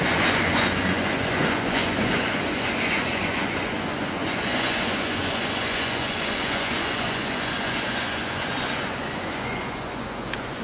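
Amtrak passenger train cars rolling away on a curve as the last car passes, with wheel noise and a few rail clicks near the start, and faint wheel squeal. The sound fades steadily as the train moves off.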